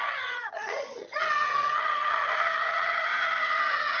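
A woman screaming in anguish: two long, high, sustained screams with a brief break for breath about a second in.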